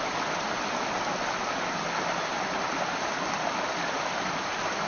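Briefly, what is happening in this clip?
Forest stream running over rocks: a steady, even rush of water with no breaks or changes.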